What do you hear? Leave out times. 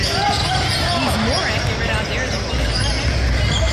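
Basketball game sounds in a large gym: a ball bouncing on the hardwood floor amid the shouts and chatter of players and spectators, with voices rising at several moments.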